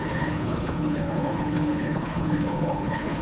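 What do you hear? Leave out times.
Weiler S340 skidder running steadily under load while dragging a grapple-load of logs: a continuous engine drone with a high, slightly wavering whine over it, and scattered faint snaps.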